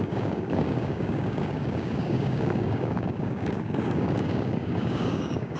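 Wind rushing over the microphone on a moving Honda Forza 250 maxi scooter, with its engine and road noise underneath as a steady rush. Near the end a steady pitched hum sets in.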